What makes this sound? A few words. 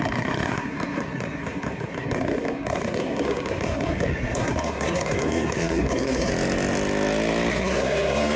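motorcycle engine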